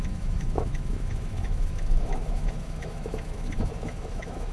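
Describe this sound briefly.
Car cabin interior: low engine and road rumble with a turn signal ticking steadily.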